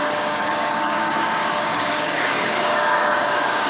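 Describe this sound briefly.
Hoover Elite 350 upright vacuum, with a 5-amp motor, 7-blade fan and dual-row brush roll, running steadily while it is pushed over carpet. It is a continuous motor-and-airflow hum with a steady high tone, and its level wavers slightly.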